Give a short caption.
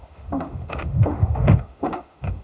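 Feet landing on wooden decking during jump lunges.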